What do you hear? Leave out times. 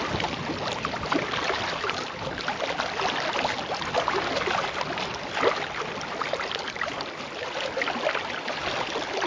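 Small waves lapping and splashing against shoreline rocks, an irregular ongoing wash of water.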